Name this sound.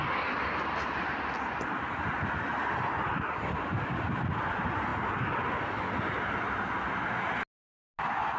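police siren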